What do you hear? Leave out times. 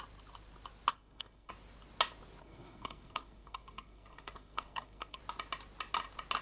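Small sharp clicks and taps of a hex driver and small metal parts on an RC car chassis as screws are worked and the upper suspension arm is moved aside.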